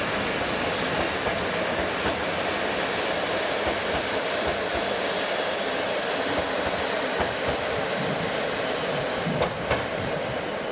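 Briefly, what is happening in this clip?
Passenger train coaches rolling past alongside the platform.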